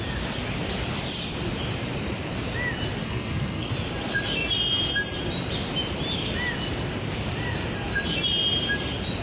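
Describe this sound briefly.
Birdsong ambience.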